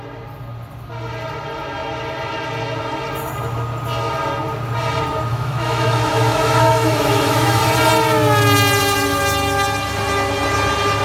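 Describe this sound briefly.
An EMD diesel locomotive sounds a long multi-tone horn, held almost without a break as the train approaches and grows louder. Its pitch drops as the locomotive passes, over the low running of the engine and the rising clatter of the coaches.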